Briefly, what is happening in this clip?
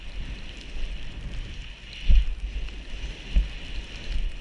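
Skis running through deep powder snow, a steady hiss of snow, with gusts of wind buffeting the microphone and irregular thumps as the skier turns and hits bumps.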